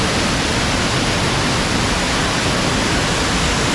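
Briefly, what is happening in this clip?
Manavgat Waterfall, river water dropping over a cliff three to four metres high: a steady, loud rush of falling water with no pauses.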